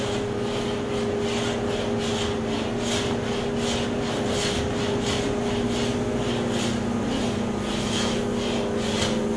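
Homemade scratch stock scraped back and forth along a wooden window muntin, cutting the molding profile in repeated rasping strokes about twice a second. A steady low hum runs underneath.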